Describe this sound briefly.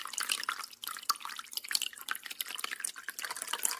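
Water dripping from a kitchen tap into the sink in a steady run of small drips.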